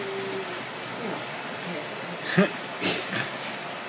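A tabby cat rolling on a catnip toy makes small sounds: a faint drawn-out note at the start, then two short, louder grunt-like noises about two and two and a half seconds in.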